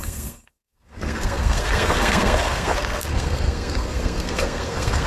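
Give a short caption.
Wind rumbling on the camera microphone, with water washing against the breakwater rocks and a few sharp clicks.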